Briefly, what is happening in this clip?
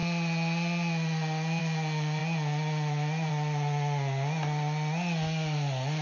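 Chainsaw running steadily under load, cutting through a tree trunk.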